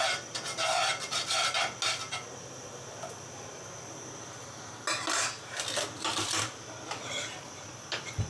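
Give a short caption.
A thin metal utensil scrapes and clinks against a white nonstick frying pan in several short bursts as it pushes a pat of melting butter around.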